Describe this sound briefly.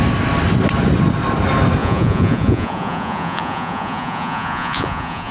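Golf clubs striking a ball.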